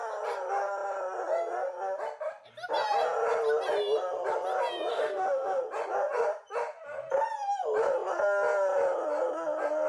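Dogs howling together, loud, in long wavering howls, with brief breaks about three seconds in and again near seven seconds.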